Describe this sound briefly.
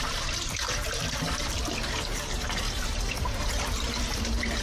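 Wastewater gushing and splashing into a drain pit around a PVC pipe.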